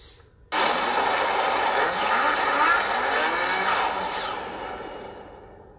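A car engine revving with tyre noise, its pitch rising and falling. It starts abruptly about half a second in and fades out over the last two seconds.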